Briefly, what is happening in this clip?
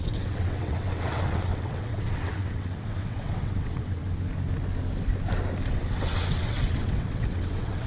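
Sea swell washing against a rock ledge, with wind buffeting the microphone: a steady low rumble with a few brief hissing surges of surf.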